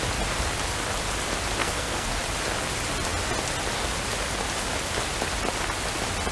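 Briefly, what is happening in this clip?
Steady rain falling, an even, unbroken hiss of many drops at a constant level.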